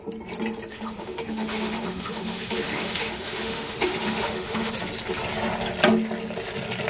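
Water from a tube-well hand pump gushing steadily into a bucket as it fills, with a few sharp knocks, the loudest near the end.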